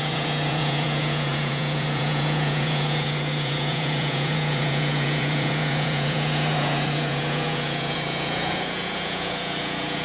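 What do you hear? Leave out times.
Pressure washer running at about 3000 PSI, feeding a wet sandblast gun: a steady machine hum under the loud hiss of the water-and-abrasive jet blasting rust off steel.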